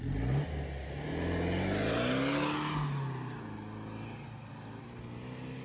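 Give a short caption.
Mahindra Thar engine revving hard as the 4x4 pulls away over wet sand.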